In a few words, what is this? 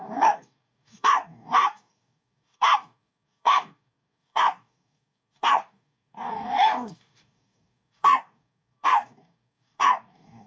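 dog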